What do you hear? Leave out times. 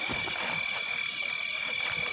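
Night chorus of frogs and insects, with a steady high-pitched trill under it, and a few faint rustles and soft steps through vegetation.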